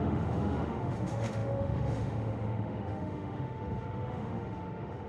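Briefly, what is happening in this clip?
Caterpillar C9 ACERT diesel engine of a Neoplan AN459 articulated bus, heard from the rear of the bus, running steadily.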